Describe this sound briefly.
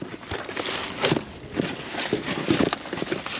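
Trash being rummaged through by hand: plastic bags and cardboard boxes rustling and crackling, with many sharp crinkles and knocks.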